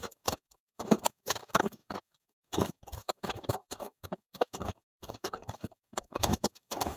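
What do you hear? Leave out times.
Plastic N scale roadbed track sections, Kato Unitrack type, clicking and rattling as they are unsnapped at their unit joiners and pulled up by hand: irregular clusters of small clicks with short pauses between them.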